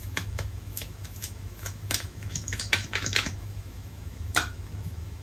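Slime being worked by hand, giving quiet sticky clicks and small pops, with a quick run of them about two and a half seconds in.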